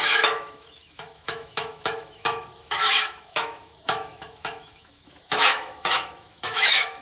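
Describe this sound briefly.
Metal spatulas scraping and clanking on a Blackstone griddle's steel cooktop while scrambling eggs: an irregular run of scrapes and taps, each with a brief metallic ring.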